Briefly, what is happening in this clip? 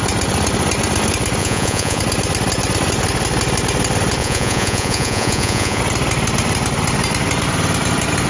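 Snowblower's small gas engine catching on a pull of the recoil starter cord, cold-started with the choke fully on and the fuel primed.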